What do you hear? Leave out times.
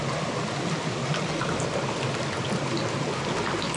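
Mountain stream running steadily over rocks, with a few small clicks.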